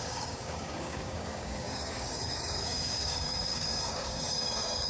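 Electric 1/10-scale RC rock crawler driving slowly over rock: a steady hiss with a faint, even high whine.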